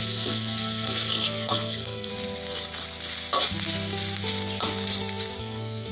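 Red curry paste frying in hot cooking oil in a pan, sizzling steadily, while a metal spatula stirs and scrapes it, with a few sharp clinks of the spatula against the pan.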